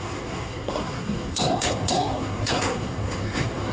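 Knocking on a hotel room door: a quick group of three sharp knocks about one and a half seconds in, then two more about a second later.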